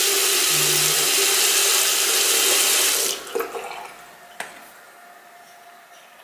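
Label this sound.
water tap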